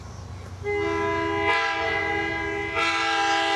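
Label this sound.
train horn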